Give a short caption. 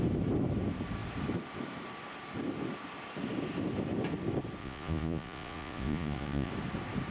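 Diesel freight train: a Class 66 locomotive's engine grows steadily louder as it approaches.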